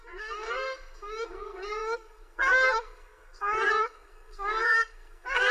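Ruddy shelduck honking, a series of calls at about one a second. The calls grow louder from about two and a half seconds in.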